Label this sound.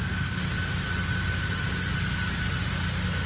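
golf club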